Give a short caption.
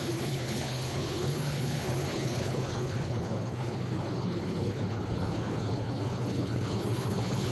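A field of dirt-track sport modified race cars with V8 engines running at speed around the oval. It is a continuous engine drone whose pitch wavers up and down as the cars accelerate down the straights and lift through the turns.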